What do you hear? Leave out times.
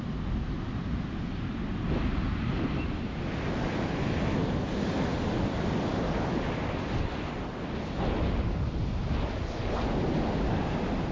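Wind buffeting the microphone over ocean surf.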